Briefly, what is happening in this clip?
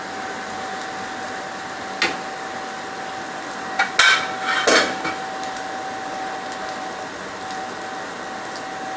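Metal clinks against a frying pan.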